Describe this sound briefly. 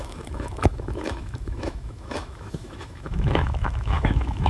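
Close-miked chewing of a mouthful of dressed salad: irregular crisp crunches.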